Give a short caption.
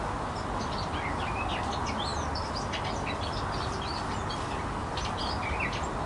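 Small garden birds chirping, with short, scattered high calls throughout over a steady background hiss.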